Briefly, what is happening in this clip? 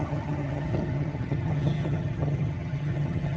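Boat engines running past over wind and surf.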